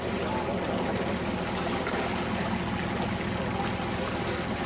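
Seawater rushing and splashing along the side of a fishing boat, a steady wash, with a low steady hum underneath.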